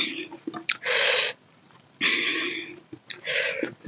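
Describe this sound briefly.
Close-miked eating sounds of dal khichdi.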